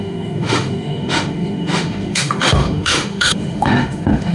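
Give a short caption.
Wooden pestle knocking in a clay mortar while a spoon scrapes and tosses, as green papaya salad (som tam) is lightly pounded and mixed.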